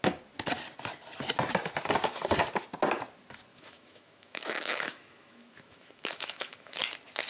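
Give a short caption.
Hands opening a small cardboard box and pulling out a rubber bicycle inner tube: irregular rustling and scraping of cardboard, with scattered sharp clicks and knocks as the flaps are folded back.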